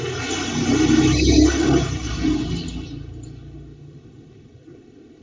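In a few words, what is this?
rumble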